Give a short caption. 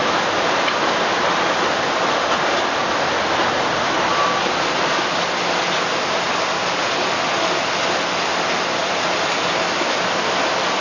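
Wood chips pouring steadily from an overhead loading chute into an open-top chip trailer.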